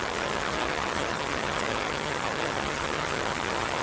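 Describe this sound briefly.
Running water: a steady, even rush.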